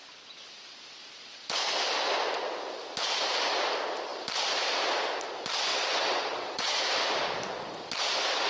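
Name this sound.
pistol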